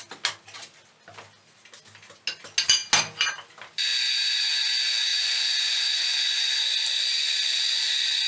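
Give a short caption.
Electric angle grinder with a cut-off disc cutting through a steel plate, running steadily under load with its pitch dipping briefly as it bites.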